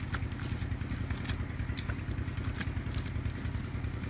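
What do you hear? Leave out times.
A small engine running steadily with a low drone.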